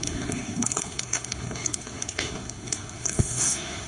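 Wood fire crackling in a steel campsite fire ring, with sharp pops at irregular intervals.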